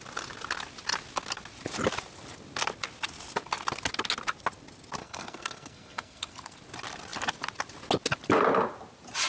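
Irregular small clicks and taps of a hand screwdriver and small screws being worked on a ceiling fan's metal motor housing, with a louder burst of handling noise near the end.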